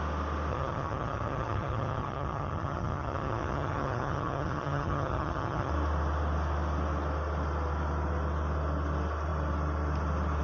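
Hitachi EX100WD wheeled excavator's diesel engine running steadily with a constant low hum, working under load as it tows a truck.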